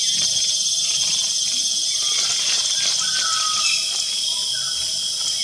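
Steady chorus of insects shrilling, with a few short bird calls around the middle.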